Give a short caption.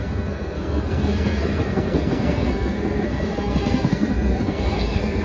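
CSX freight train's cars rolling past at close range: a steady rumble of steel wheels on rail, with repeated clacks as the wheels cross rail joints.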